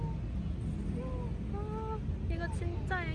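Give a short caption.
Steady low hum of urban traffic.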